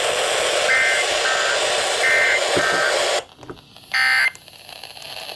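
Midland NOAA weather radio hissing with static while short warbling data bursts of the emergency alert end-of-message code play, about a second and two seconds in. These signal the end of the warning broadcast. The static then cuts off suddenly as the radio mutes, and a moment later it gives one short, loud beep.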